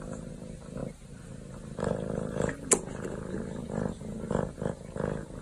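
Calico cat purring at close range, growing louder about one and a half seconds in, in alternating swells. A single sharp tap sounds about halfway through.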